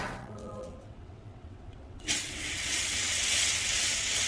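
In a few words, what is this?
rattle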